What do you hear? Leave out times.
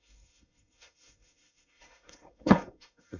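Pencil scratching and rubbing on paper in short, repeated strokes while shading a drawing.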